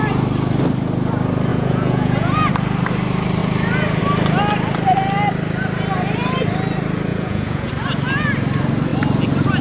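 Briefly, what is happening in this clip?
Indistinct, distant voices of players and spectators calling out across an outdoor soccer field, scattered short calls throughout, over a steady low background hum.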